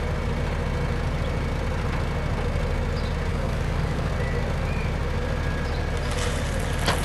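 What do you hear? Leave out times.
Toy remote-control excavator's motors running with a steady hum, while gravel pebbles pour and rattle into a plastic toy trolley in three spells.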